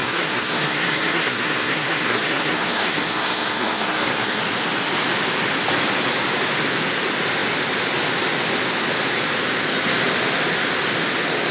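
Steady, even hiss with no distinct events, holding at one level throughout.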